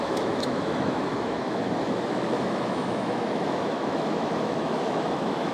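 Wind rushing over the microphone of a camera on a moving bicycle, a steady noise with two faint ticks just after the start.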